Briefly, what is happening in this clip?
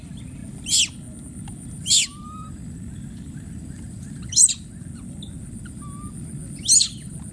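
A baby macaque screaming.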